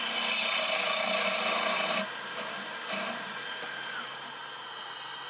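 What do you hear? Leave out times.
Bowl gouge cutting the inside of a spinning maple bowl on a wood lathe.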